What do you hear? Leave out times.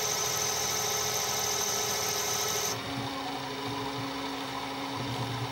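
A metal lathe running steadily while a carbide-insert tool makes a facing cut across a model brake drum, with a high steady whine over the machine's hum.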